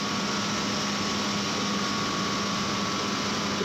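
Steady machine noise of a running hydroelectric turbine-generator unit: a constant low hum and a higher steady whine over a broad rush.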